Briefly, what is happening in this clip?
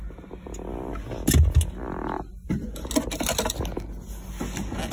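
Plastic clicks, rattles and rustling as hands work the phone cradle and its wiring connector loose in a BMW 3 Series (E90-series) centre armrest.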